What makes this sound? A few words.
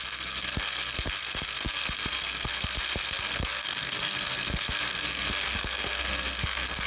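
welding arc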